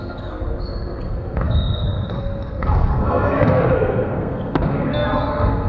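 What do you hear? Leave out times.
Echoing indoor volleyball play on a wooden gym floor.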